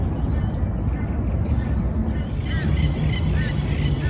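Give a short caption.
Outdoor ambience with a steady low rumble.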